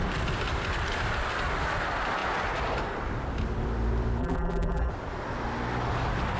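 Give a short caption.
Road and traffic noise heard from a moving bicycle.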